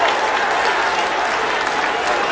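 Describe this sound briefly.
Large audience applauding.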